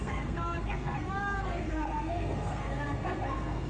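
Several voices of adults and children talking over one another, some high-pitched, with a steady low rumble underneath.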